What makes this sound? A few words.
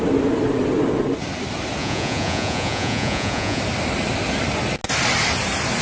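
floodwater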